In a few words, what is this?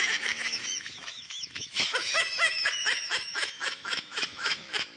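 laughter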